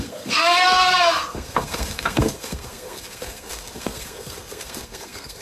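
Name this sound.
lamb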